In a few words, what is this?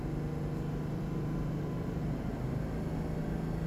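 subway train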